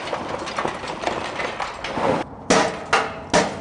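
Lump charcoal rattling and tumbling out of a paper bag into a metal chimney starter, then three sharp metal clanks about half a second apart near the end, from the steel firebox of an offset smoker.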